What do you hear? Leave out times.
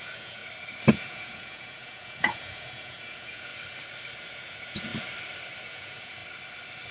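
Craft heat gun blowing steadily, a fan hiss with a faint whine, drying the fresh coat on a sardine tin.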